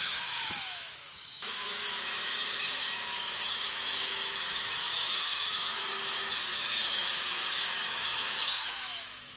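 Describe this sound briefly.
A DCA circular saw running along a guide rail as it rips the edge of a live-edge wood slab.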